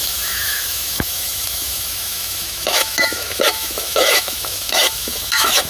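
A spoon stirring and scraping chopped onion and garlic in hot olive oil in a metal pot, over a light sizzle. The scraping comes in a quick series of strokes from about halfway through.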